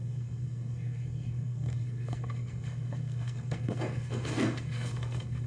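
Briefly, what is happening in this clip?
Handling noise from a paperback picture book being lifted, shown and lowered.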